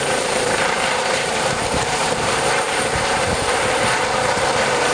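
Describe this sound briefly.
Eurocopter EC 135 twin-turbine police helicopter with a shrouded Fenestron tail rotor, running at flight power as it lifts off from the grass, hovers and climbs away. It makes a loud, steady turbine whine over the rotor noise throughout.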